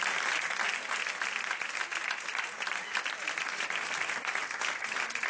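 Audience applauding, a dense run of clapping that slowly thins and fades.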